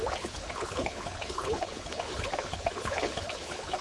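Small waves lapping and trickling against an aluminium boat hull in short, irregular splashes, over a low steady rumble.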